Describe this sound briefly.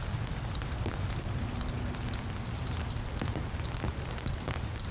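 Scattered faint clicks and crackles over a steady low hum.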